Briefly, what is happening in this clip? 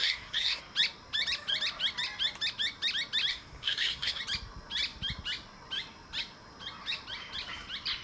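Wild birds calling in rapid series of sharp chirps and squawks.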